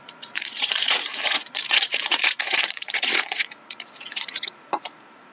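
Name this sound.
plastic wrapper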